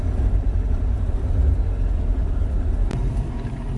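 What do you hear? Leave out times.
Bobcat E42 mini excavator's diesel engine running steadily under load, with a low, continuous rumble.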